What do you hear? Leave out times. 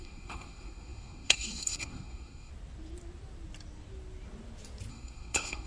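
A few light metallic clicks and clinks of a steel ladle against an iron kadai and steel serving plates as curry is ladled out.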